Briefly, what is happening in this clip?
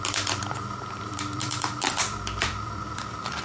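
Plastic microwavable rice pouch crinkling and crackling in the hands as its top is torn open, in scattered clusters of sharp crackles.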